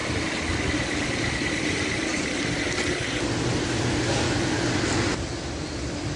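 Street traffic: the steady low hum of vehicle engines running on the street.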